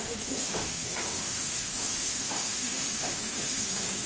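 Garlic and fresh tomatoes sizzling steadily in hot olive oil in a frying pan. A spatula scrapes and stirs the pan, giving a few irregular clicks.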